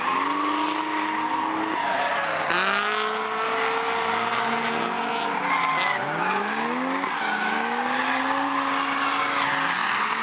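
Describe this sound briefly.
Drift cars at a circuit: several engines revving up and down at once, their notes rising and falling as they slide through corners, with tyres squealing throughout.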